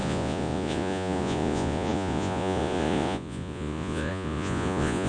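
Wind rushing over the microphone with the wash of surf behind it, dropping off abruptly about three seconds in. A few faint, short rising chirps sound over it.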